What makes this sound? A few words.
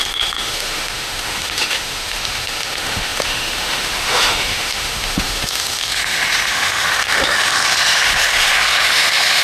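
frying food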